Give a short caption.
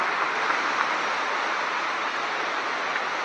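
Steady rush of fast-flowing river water, an even hiss with no breaks.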